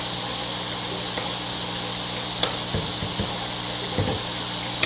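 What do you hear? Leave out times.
Steady low hum and hiss, with a few soft plastic taps and knocks as a battery pack is pushed and wiggled into the battery bay of a Neato BotVac Connected robot vacuum, not yet seated.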